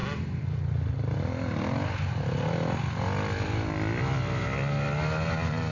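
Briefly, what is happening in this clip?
Off-road dirt bikes racing past on a dirt track, their engines revving up and down again and again as the riders work the throttle, over a steady low engine hum.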